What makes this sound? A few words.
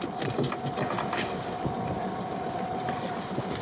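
mechanical hum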